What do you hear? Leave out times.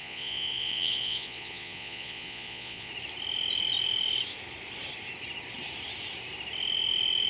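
Outdoor insect chorus: a steady high trill.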